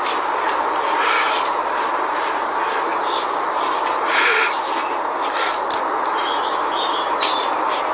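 Steady outdoor rushing noise with small birds chirping now and then, and a few short rustling bursts: leafy branches being shaken and torn by a dog leaping at them.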